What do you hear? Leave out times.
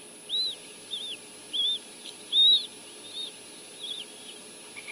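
Bald eagle chicks cheeping as they beg to be fed.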